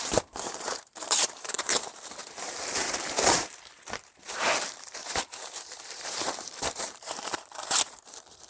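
Clear plastic film wrapped around artificial grass door mats crinkling as it is handled and pulled off, in irregular crackly bursts.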